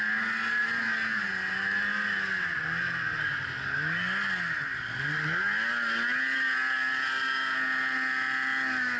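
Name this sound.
snowmobile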